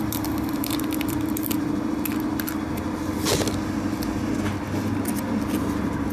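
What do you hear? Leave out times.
Thin resin casting being pulled out of a silicone mould and handled: scattered small crackles and clicks as the brittle flash flexes and snaps, over a steady low hum.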